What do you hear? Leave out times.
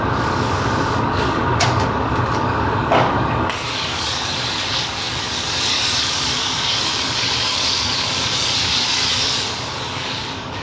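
Steady roar of a gas-fired glassmaking furnace, with a few sharp clicks of metal tools against the punty rod and glass.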